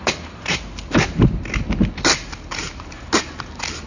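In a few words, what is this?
footsteps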